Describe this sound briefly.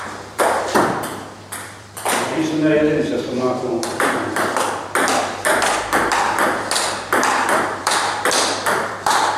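Table tennis rallies: the ball clicking off the paddles and bouncing on the table in quick succession, over indistinct talking in the hall.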